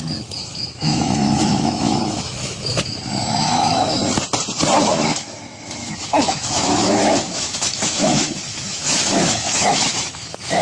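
A man growling and roaring like a wild animal in about a dozen rough bursts, each up to a second or so long, as though possessed by the creature being fought.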